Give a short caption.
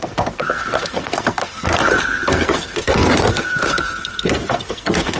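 Dogs whining in three short high notes among many knocks and clicks, as the dogs move about close to the phone.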